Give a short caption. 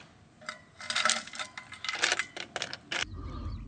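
A rapid, irregular series of sharp clicks and light clinks of small hard objects.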